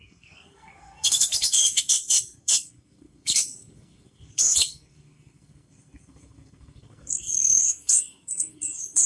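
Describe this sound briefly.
Orange-headed thrush (anis merah) singing in bursts.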